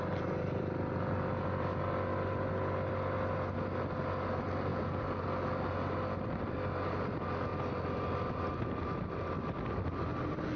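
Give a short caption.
Motorcycle engine running at cruising speed on the road, with wind and tyre rumble.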